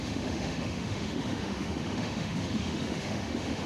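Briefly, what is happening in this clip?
Passenger coaches of an Indian Railways express rolling past close by: a steady rumble of wheels on track, with the wheels clattering over the rails.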